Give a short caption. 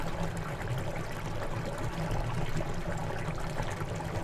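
Steady trickling water.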